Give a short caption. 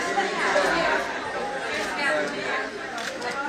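Crowd chatter: many people talking at once, their voices overlapping into a steady murmur with no single speaker standing out, in a large hall.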